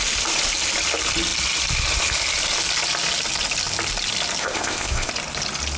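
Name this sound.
frying oil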